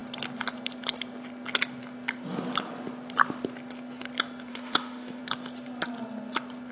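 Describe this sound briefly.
Close-up chewing of a person eating pizza, with many short sharp mouth clicks and small knocks of a knife and fork on the plate, over a steady low hum.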